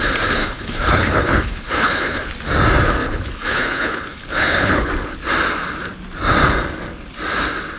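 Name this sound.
breathing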